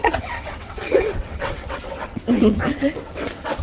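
Two goldendoodles play-fighting, with short dog vocal noises about a second in and again around two and a half seconds in, and scuffling between them.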